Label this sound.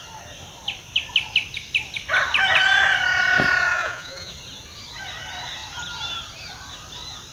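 rooster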